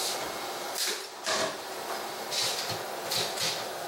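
A few light clicks and knocks of laboratory items, such as a micropipette and a reagent bottle, being handled and set down on a bench, over a steady room hiss.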